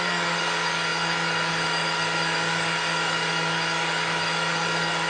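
Cessna 150's Continental O-200 four-cylinder engine idling steadily with the propeller turning, throttled back after taxiing to a stop; one even drone at a constant pitch.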